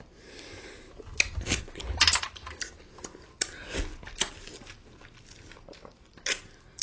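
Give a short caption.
Close-miked eating of green orange wedges: irregular wet sucking, smacking and clicking mouth sounds as the juicy flesh is bitten and pulled off the peel.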